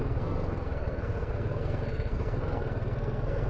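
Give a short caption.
BMW G310GS single-cylinder motorcycle engine running as the bike is ridden, its revs rising and falling a couple of times.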